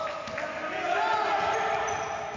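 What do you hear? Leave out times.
Basketball being dribbled on a hardwood court, with repeated ball bounces and players' and coaches' shouts echoing in a large sports hall.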